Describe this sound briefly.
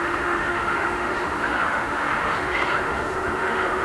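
A large flock of greater white-fronted geese calling in flight: a dense, unbroken chorus of many overlapping honking calls.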